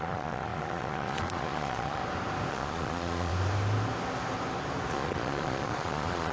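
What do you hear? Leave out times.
Inside an MTR M-Train electric subway car pulling out of a station.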